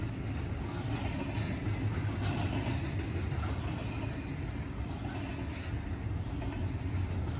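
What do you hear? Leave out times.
Double-stack intermodal freight train's container well cars passing close by at speed: a steady rumble of steel wheels on rail, with recurring sharper clatters.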